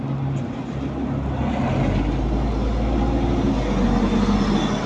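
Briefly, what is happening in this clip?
City bus pulling away from the stop.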